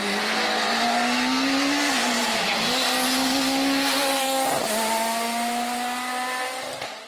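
Rally car engine run hard through a bend and toward the listener, its pitch climbing and dropping sharply at each gear change, three times in all. The sound fades out near the end.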